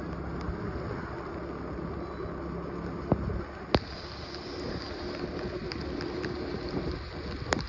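Riding a TVS scooter: wind rushing over the microphone, with the engine running steadily underneath. A few sharp knocks break in, the loudest near the start and about halfway.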